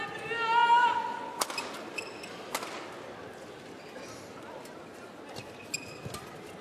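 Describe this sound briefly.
Badminton court sounds: a few sharp racket strikes on a shuttlecock.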